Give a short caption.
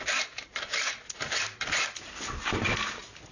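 Metallic clicks, rattles and clanks from hand tools and a hydraulic floor jack being worked at a car's front wheel, in short runs.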